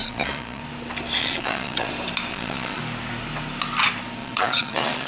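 Eating utensils clinking against dishes and bowls at a meal table, a few scattered sharp clinks with the loudest cluster about four seconds in, over a faint steady hum.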